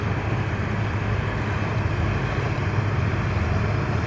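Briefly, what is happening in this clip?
Jon boat's outboard motor running steadily underway, a constant low hum mixed with the rush of wind and water past the boat.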